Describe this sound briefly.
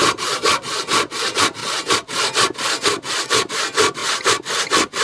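Freshly resharpened Japanese ryoba pull saw cutting a wooden board by hand. A few spaced strokes start the kerf.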